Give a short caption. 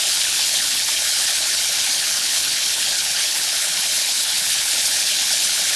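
Steady hiss of water running down a shallow mud-and-rock waterfall.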